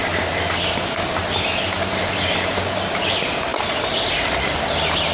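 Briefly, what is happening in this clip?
Footsteps walking on a dirt woodland trail.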